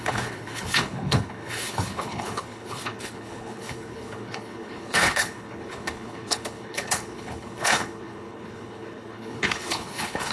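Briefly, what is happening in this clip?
Inkjet printer at work.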